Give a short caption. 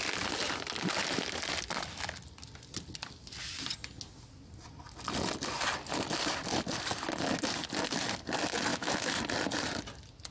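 Clear plastic bubble mailer being torn open and crinkled by hand to unpack a book, in irregular bursts of rustling broken by short pauses.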